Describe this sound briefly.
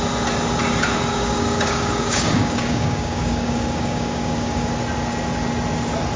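Grundner automated panel storage gantry lifter moving a board over to the roller table and setting it down: a steady hum of drive motors with a few sharp clunks.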